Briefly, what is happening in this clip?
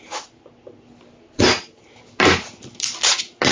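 Woodworking hand work on a bench: a chisel and other tools and wooden pieces knocked, scraped and set down, making irregular clicks, taps and short scrapes.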